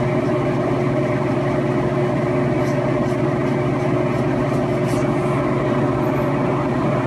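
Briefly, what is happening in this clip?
Steady mechanical hum with a few held tones, with a few faint ticks now and then.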